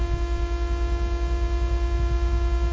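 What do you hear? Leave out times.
A steady electrical hum with a constant tone over it, unchanging throughout, typical of noise in a live sound or recording feed.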